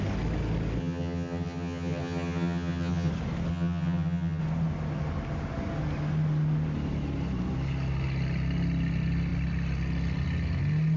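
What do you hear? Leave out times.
Sports car engines at low revs rolling slowly past in a line, a steady low exhaust drone.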